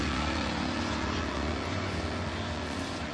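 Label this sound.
vehicle engine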